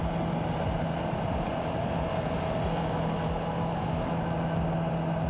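2018 Honda CB650F's inline-four engine running at a steady speed while the motorcycle cruises, its note holding one even pitch, with wind and road noise rushing past.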